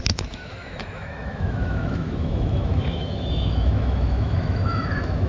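Street traffic ambience: a steady low rumble of passing vehicles, with a few sharp clicks just after the start and faint high tones around the middle.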